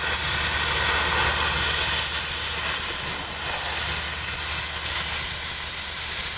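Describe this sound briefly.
Oxy-fuel cutting torch hissing steadily as its jet cuts through 20 mm steel plate.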